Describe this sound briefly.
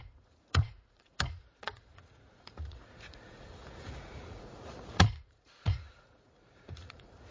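Hatchet chopping into a wooden pole resting on a chopping stump: a series of sharp chops at uneven intervals.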